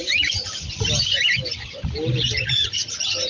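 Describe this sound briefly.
Several caged Fischer's lovebirds chirping, a dense, continuous stream of short, high-pitched chirps from many birds at once, over a low murmur of voices.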